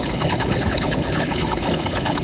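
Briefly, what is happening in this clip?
Gold dredge's engine-driven pump running steadily, with water gurgling as the suction nozzle draws muddy water in the hole.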